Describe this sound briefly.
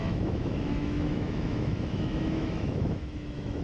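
Yamaha R1 RN12's 998 cc inline-four engine running hard around a race track, its pitch sliding down through corners and climbing out of them, with a sudden jump at each gear change, several times over. Steady wind rush sits under the engine.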